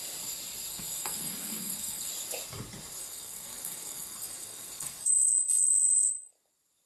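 Mamod SR1A toy steam roller hissing steam, with a few light knocks as it is handled, then its steam whistle blown twice about five seconds in: a short high blast followed by a longer one.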